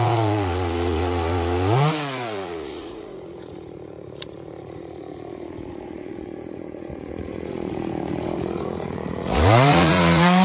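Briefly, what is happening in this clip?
Stihl MS 180 chainsaw's two-stroke engine at high revs cutting wood, its pitch wavering under load.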